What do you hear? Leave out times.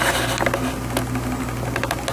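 Kato N scale E8A model diesel locomotives running on track.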